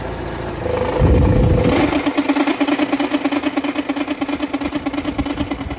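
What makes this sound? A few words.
radiator fan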